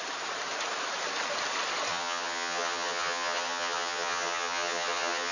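Steady rain of a heavy shower with big drops, an even hiss sprinkled with many small drop impacts.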